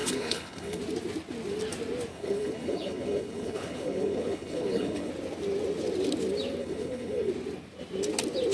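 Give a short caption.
Domestic pigeons cooing without a break, a low warbling coo that rises and falls.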